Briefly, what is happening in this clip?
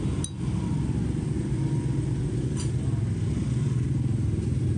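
Steady low noise of passing motorbike and street traffic.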